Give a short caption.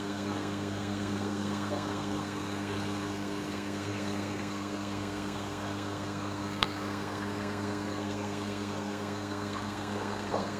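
Aquarium pump or filter running, with a steady low hum and water trickling.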